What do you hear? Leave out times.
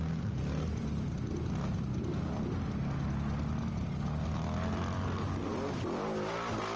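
ATV engines running hard under load in deep mud, their pitch rising and falling as the throttle is worked.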